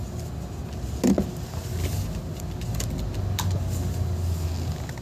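Handling of a plastic corded hair straightener: one sharp click about a second in, then a few lighter clicks and taps, over a faint low hum.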